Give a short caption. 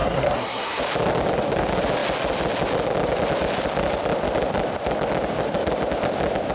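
Consumer fireworks (category 2 and T2 single shots) going off in rapid succession.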